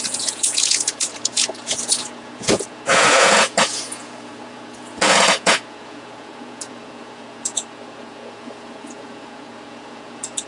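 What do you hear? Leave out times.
Clear plastic bag crinkling and rustling in bursts as a packaged jersey is handled.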